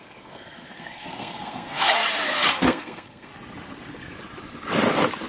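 Electric RC basher driving, its motor whine building over the first two seconds. Two loud rushing bursts follow, one about two seconds in lasting nearly a second and a shorter one near five seconds.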